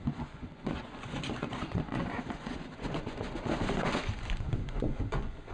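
Cardboard model-kit box being opened by hand: the lid scrapes and rubs as it is worked off, loudest about three and a half seconds in.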